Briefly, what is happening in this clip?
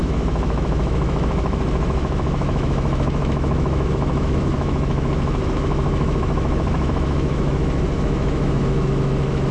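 Helicopter engine and rotor running in flight: a steady, loud drone with a constant low hum and a higher steady tone.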